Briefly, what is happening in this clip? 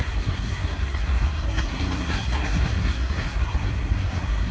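Grain hopper wagons of a freight train rolling past on the track: a steady, low rumble of steel wheels on rail with some clickety-clack.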